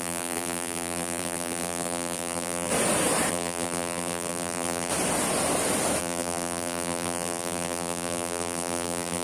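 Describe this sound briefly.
A shallow forest stream rushing steadily over rock slabs and small rapids.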